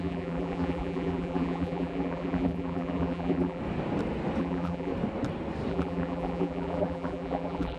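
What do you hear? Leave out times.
Berlin U-Bahn F-series train running at steady speed through a tunnel, heard from inside the carriage: continuous wheel and rail noise with a low steady hum and some rhythmic clatter over the track.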